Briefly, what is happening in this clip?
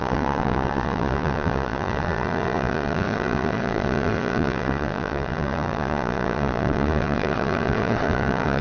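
Motor scooter riding along a town street: the engine hums at a steady pitch under road noise and wind on the microphone.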